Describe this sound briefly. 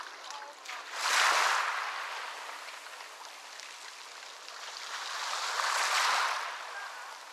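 Ocean waves washing onto a beach.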